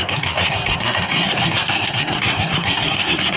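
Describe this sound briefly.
Power tiller's single-cylinder diesel engine running steadily while the two-wheel tractor is driven and turned, its firing strokes a rapid, even pulse.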